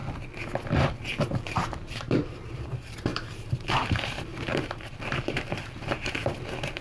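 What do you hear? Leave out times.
Hands crumbling and squeezing chunks of damp gym chalk and cornstarch. It makes a run of irregular soft crunches and crackles, with a few sharper snaps as chunks break, and powder sifting through the fingers.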